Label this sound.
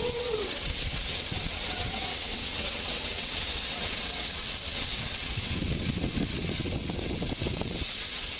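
steam locomotive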